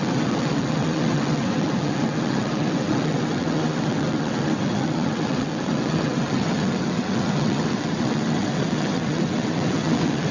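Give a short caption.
Zenair 601 light aircraft's piston engine and propeller running steadily in flight, heard from inside the cockpit as an unchanging drone with airflow noise.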